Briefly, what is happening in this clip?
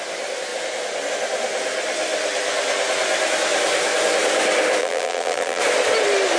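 Lionel Polar Express model train running along its track.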